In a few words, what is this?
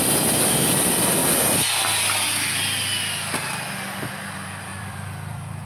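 circular saw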